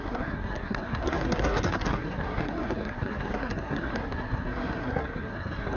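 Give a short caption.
Simulated P-51 Mustang engine sound from a Mr. RC Sound V4.1 system, played through the model's external speakers, idling.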